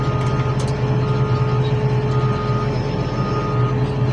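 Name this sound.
reversing alarm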